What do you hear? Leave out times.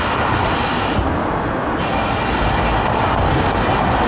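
Steam locomotive hissing steam steadily.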